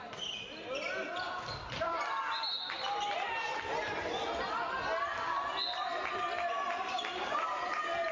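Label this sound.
handball game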